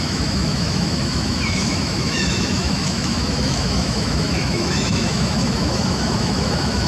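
A steady, high-pitched drone of insects, with a few short chirps now and then and a steady low rumble underneath. There is a single brief knock about four and a half seconds in.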